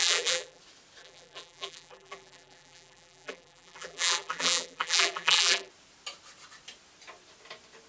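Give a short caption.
3D-printed plastic carriage blocks on bearing rollers being slid along steel rods and set in place.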